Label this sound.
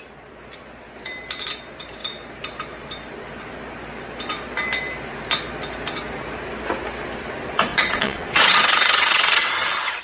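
impact wrench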